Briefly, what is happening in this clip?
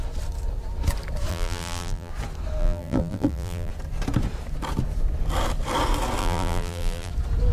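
Sand being scraped level with a long aluminium spirit level taped to a wooden board, dragged across the sand bed in two long swishing strokes. A few sharp knocks fall between the strokes.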